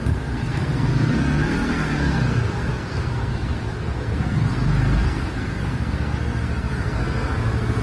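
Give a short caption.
Outdoor road traffic.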